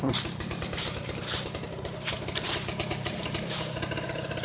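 Small motorcycle engine running steadily, with a hiss that comes and goes about twice a second.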